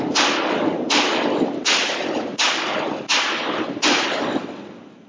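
Steady hammer blows on metal, about three every two seconds, each ringing out and echoing through a large workshop hall. The blows stop about four and a half seconds in.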